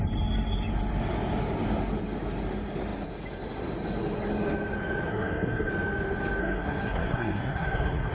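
An empty Tasrail ore train passes: the diesel locomotives run by, then the steel ore wagons roll past with a heavy steady rumble. The wheels squeal, first with a high steady tone from about a second in, then a lower one from about halfway through.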